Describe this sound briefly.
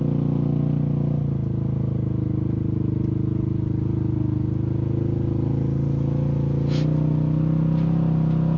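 Side-by-side UTV engine heard from on board, running under varying throttle with its pitch rising and falling as it crawls up a rutted dirt trail.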